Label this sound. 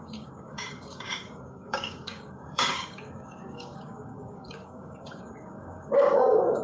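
dog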